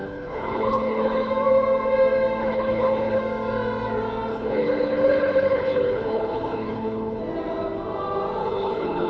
Easter Procession at Cathedral Sq, Vilnius, bells, orchestra, crowd talks
easter, procession, church bells, capital, liturgy, priest, orchestra, crowd, Vilnius